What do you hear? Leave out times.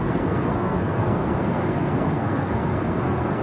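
Steady low rumble of the cruise ship Oriana's machinery as she manoeuvres, carried across the harbour water.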